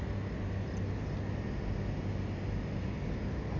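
Steady low background rumble with a faint hum.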